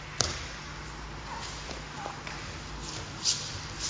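Bodies moving on tatami mats as a pinned partner gets up: a sharp knock about half a second in, then faint shuffles and a brief rustle of cloth near the end, over a low steady hum.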